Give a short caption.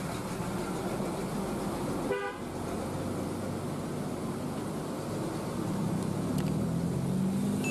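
Road traffic passing close by, engines running.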